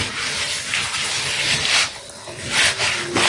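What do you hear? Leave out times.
A hand kneading and squeezing crumbly cornstarch-and-butter dough in a bowl, gathering it into a firm ball: soft, irregular rubbing and crumbling sounds.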